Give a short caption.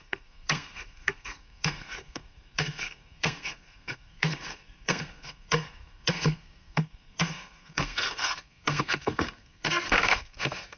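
Bamboo being cut with hand tools: two bouts of fast rasping saw strokes.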